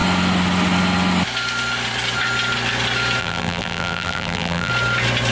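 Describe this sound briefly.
Mini compact track loader engines running steadily under load while the machines drive a rotary harrow through soil. The sound changes abruptly several times between shots of the 50 HP and 25 HP machines.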